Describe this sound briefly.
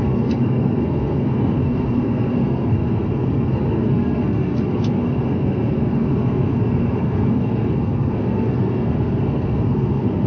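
Jet airliner in flight heard from inside the passenger cabin: a steady, unbroken low roar of engines and airflow with a faint high whine over it.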